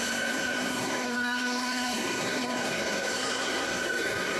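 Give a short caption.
Sakura 12V car vacuum cleaner's motor running steadily as it cleans the car's floor carpet.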